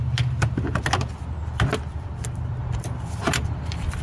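Scattered sharp clicks and light metallic rattles of hand tools being handled, a small socket extension and a cordless electric ratchet, over a steady low hum.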